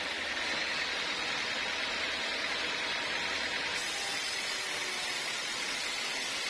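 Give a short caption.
Vertical band saw mill cutting lengthwise through a teak log: a steady rasp of the blade in the wood over the running machine, with a steady whine.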